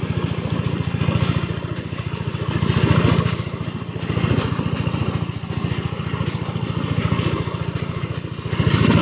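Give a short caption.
A small engine running with a rapid, even pulse.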